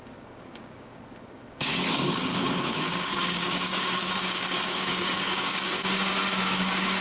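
Countertop jug blender switched on about one and a half seconds in, running steadily while blending a shake of milk, banana and sunflower seeds, then switched off near the end and winding down with falling pitch. A few faint clicks come before it starts.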